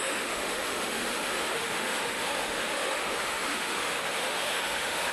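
TransJakarta city bus driving past close by: steady engine and road noise with a mechanical rattle.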